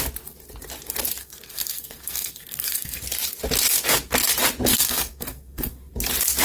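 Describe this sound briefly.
A full bead slime packed with marshmallow and foam beads being squeezed and kneaded by hand, giving a dense, irregular run of crunchy crackles and pops as the beads are pressed.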